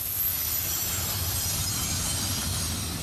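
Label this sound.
rumble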